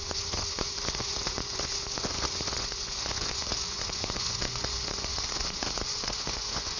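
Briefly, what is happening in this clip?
Stick (SMAW) welding arc from a 1/8-inch 7018 rod at about 125 amps, running a hot pass.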